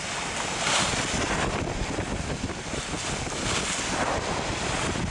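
Wind buffeting the microphone over choppy sea water washing against a stone pier, with the wash swelling every few seconds.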